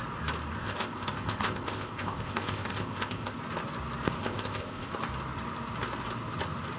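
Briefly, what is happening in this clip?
Steady rain falling, with many scattered drops ticking, and birds calling in the background.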